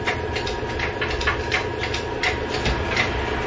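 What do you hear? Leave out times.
Irregular light clicks and knocks over a steady background hum with a few faint steady tones, with no regular rhythm.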